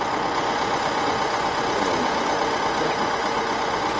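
A heavy machine's engine idling steadily: the crane holding a suspended concrete wall element in place.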